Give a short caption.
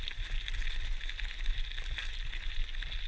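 GT Outpost Trail mountain bike rolling along a woodland track strewn with fallen leaves: a steady crackling hiss of tyres on grit and leaves, with many small clicks and rattles and a low rumble, as picked up by a chest-mounted GoPro.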